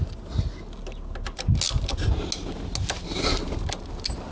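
Hand tool clicking and tapping on metal while the ignition coil bracket is taken out of the engine bay: scattered irregular clicks, the loudest about two seconds in.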